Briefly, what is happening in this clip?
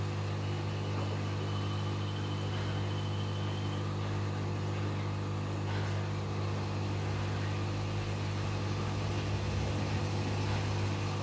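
Aquarium pump running with a steady low hum.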